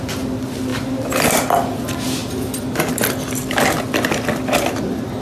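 Christmas ornaments and small trinkets clinking and rattling against each other and the plastic bin as a hand rummages through them, in scattered knocks with the loudest about a second in, over a steady low hum.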